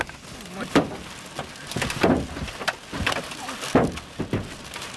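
Large hailstones slamming into a truck's body and its wire-mesh hail guard, heard from inside the cab: loud, irregular metallic bangs roughly every second over a steady hiss of falling hail and rain.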